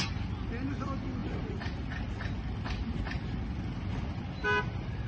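Street traffic rumble, with one short vehicle horn toot about four and a half seconds in.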